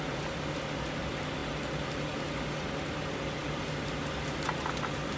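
Diced bacon sizzling steadily in a cast iron pan on a portable gas stove, with a few light scrapes of a plastic spatula near the end, over a steady low hum.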